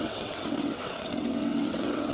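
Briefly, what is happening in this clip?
Enduro motorcycle engine heard from the rider's seat.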